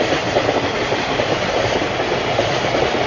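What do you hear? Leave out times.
A long container freight train hauled by a JR Freight EF210 electric locomotive passing close by, its wagon wheels clattering over the rail joints. The noise holds steady.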